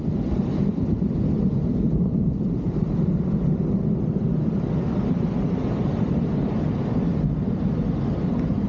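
Steady, deep rush of rain and floodwater around a clogged street drain.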